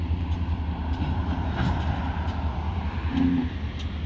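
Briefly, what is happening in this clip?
Freight train of loaded pulpwood log cars rolling slowly past with a steady low rumble and scattered clanks from the wheels and couplings.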